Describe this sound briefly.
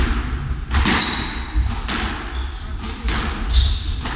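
A squash rally.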